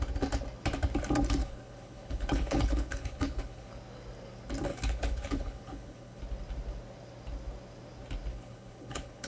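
Computer keyboard being typed on in short bursts of keystrokes, thinning to a few single key presses near the end.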